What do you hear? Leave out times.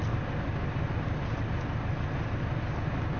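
Tractor engine running steadily at idle.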